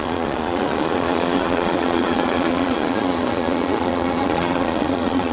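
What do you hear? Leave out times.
Freight cars of a BNSF train, tank cars and a boxcar, rolling past close by at speed: a steady loud noise of steel wheels on rail, with a steady low hum.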